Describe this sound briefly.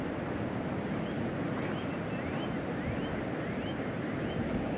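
Steady rushing of a river in flood, fast brown water running over the land. Short high rising chirps repeat faintly over it now and then.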